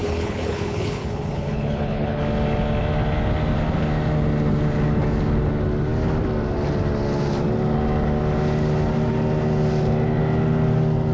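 A motorboat engine running at a steady speed, a constant hum with a slight waver in pitch.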